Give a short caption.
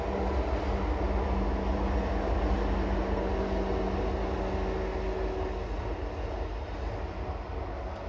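Intermodal freight train of stacked containers and trailers rolling past at close range.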